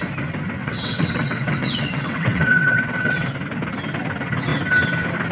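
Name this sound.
RC truck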